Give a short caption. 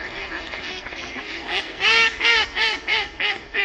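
Mallard hen quacking in runs of rapid, evenly repeated quacks with short pauses between them.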